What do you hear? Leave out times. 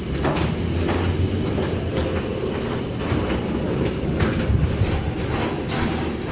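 Thunderstorm.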